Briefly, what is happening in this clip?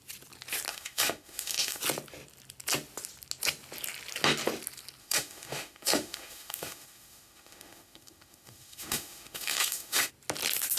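Hands kneading and poking into a large batch of glossy slime mixed with clay, giving irregular sharp clicks, pops and crackles, with denser crackling stretches between short quiet pauses.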